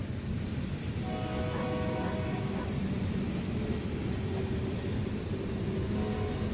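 Boxcars of a BNSF manifest freight train rolling past, with a steady heavy rumble of wheels on rail. About a second in, a pitched tone made of several notes together sounds for about a second and a half over the rumble.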